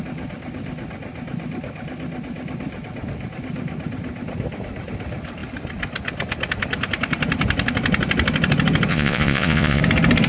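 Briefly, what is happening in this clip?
Kubota RT120 walking tractor's single-cylinder diesel engine running at a low, steady chug.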